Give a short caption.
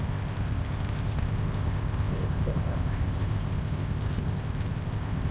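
Motorcycle tricycle's engine running while riding along a street, with steady road noise.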